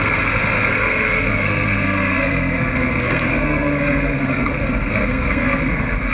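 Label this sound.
race car engine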